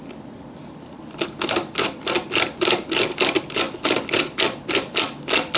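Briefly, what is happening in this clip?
Plastic dial on a miniature toy stove clicking as it is turned by thumb: a few single clicks.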